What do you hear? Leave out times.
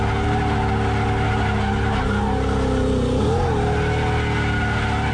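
SN95 Ford Mustang drift car's engine running hard with tyres squealing as the car slides sideways through a drift, heard from inside the cabin. The engine note holds fairly steady with small wavers in pitch.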